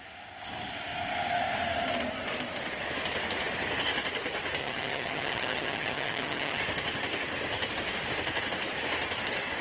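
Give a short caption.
WAP-7 electric locomotive hauling a long rake of ICF passenger coaches past at speed.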